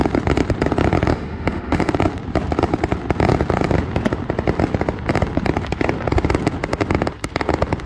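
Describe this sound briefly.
Fireworks display: aerial shells launching and bursting in a rapid, nearly unbroken run of bangs.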